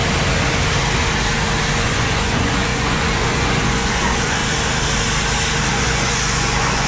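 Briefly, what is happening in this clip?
Pressure washer running steadily: the hiss of the water jet striking a tractor's steel wheel hub and rim over the even hum of the washer's motor.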